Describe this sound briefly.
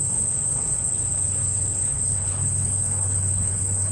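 Steady, unbroken high-pitched chorus of insects such as crickets, over a faint low rumble.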